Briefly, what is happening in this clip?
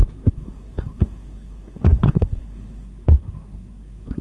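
Muffled rustling and knocks close to the microphone in irregular bursts, over a steady low hum.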